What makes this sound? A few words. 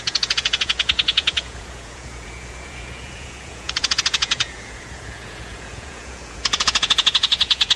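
shrike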